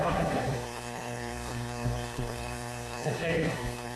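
Steady electrical mains hum, a set of even tones held throughout, with brief speech right at the start and again shortly before the end.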